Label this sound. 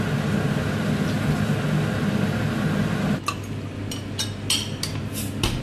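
cutlery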